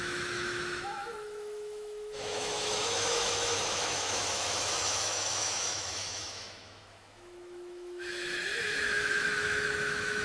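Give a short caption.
Slow, paced breathing through the nose for alternate nostril breathing.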